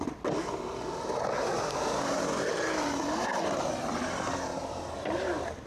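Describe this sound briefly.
Skateboard rolling through a concrete bowl.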